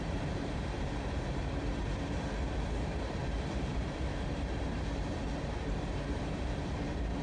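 Freight train of BNSF hopper cars rolling past at steady speed: an even, continuous rumble of steel wheels on the rails.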